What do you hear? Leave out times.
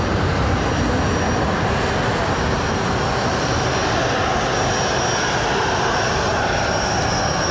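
Boeing 737 jet airliner's twin turbofan engines at takeoff power during the takeoff roll and climb-out: a steady, loud jet noise with a thin high-pitched whine over it.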